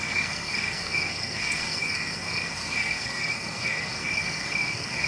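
Crickets chirping faintly in an even, repeating rhythm.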